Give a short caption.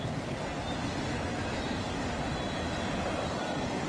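A freight train's covered hopper cars rolling past close by.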